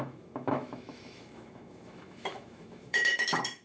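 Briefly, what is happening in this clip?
Dishes and cutlery being handled: scattered light knocks and clinks.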